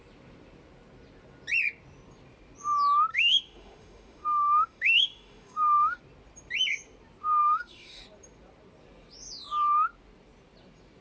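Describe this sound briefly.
Caged cockatiels whistling and chirping.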